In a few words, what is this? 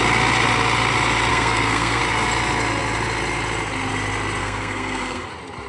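tractor engine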